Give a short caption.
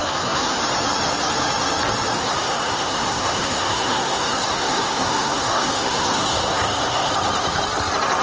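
Bosch GSB 185-LI 18 V cordless drill/driver boring a hole with a 35 mm bit under heavy load.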